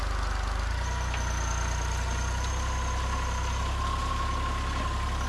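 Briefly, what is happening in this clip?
Kubota compact tractor's diesel engine running steadily under work as its front loader digs and clears brush, with a steady thin whine over the low engine hum.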